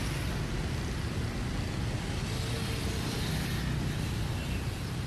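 Road traffic on a busy city street: motorbikes and a truck passing, a steady rush of engines and tyres, with a low engine hum standing out about three and a half seconds in.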